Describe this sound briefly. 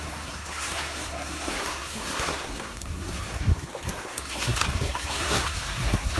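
Lake-shore ambience: small waves lapping at a sandy beach, over a low steady rumble.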